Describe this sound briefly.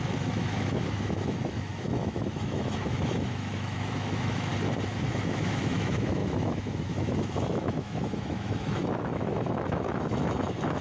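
Motorcycle engine running while riding, mixed with wind buffeting the microphone.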